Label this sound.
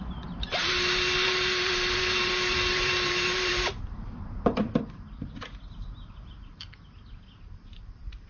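drill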